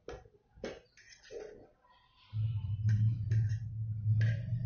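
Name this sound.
fork on bowl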